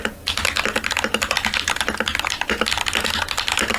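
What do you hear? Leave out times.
Fast continuous typing on an NK65 Milkshake Edition mechanical keyboard: prelubed NK Silk Yellow linear switches with PBT Cherry-profile keycaps, an aluminum plate and a polycarbonate case. It makes a rapid stream of keystroke clacks.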